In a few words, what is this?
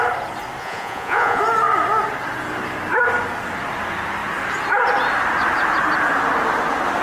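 turkey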